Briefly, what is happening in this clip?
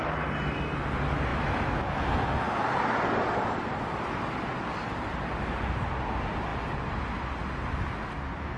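City street traffic with a diesel city bus, a Caio Mondego II on a Scania chassis, running close by and pulling up. Its engine note rises and falls several times as it moves off and slows.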